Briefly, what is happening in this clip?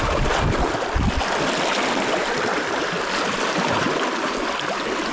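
Sea water washing and splashing against shore rocks, a steady rushing hiss, with occasional low bumps on the microphone.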